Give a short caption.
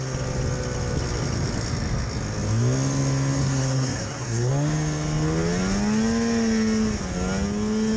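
Polaris snowmobile engine, heard from the rider's seat, revving up and dropping back again and again as the throttle is opened and eased off, with a dozen or so rising surges.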